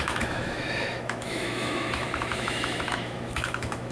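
Computer keyboard being typed on: a quick run of keystrokes at the start and another short run near the end, as terminal commands are entered.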